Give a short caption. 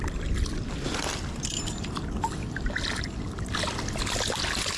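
Water sloshing and splashing.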